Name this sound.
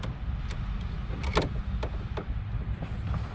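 hand tools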